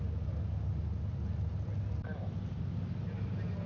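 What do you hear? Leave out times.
Republic Seabee amphibian's single pusher piston engine running steadily at low power as it taxis on the water, a loud even low rumble.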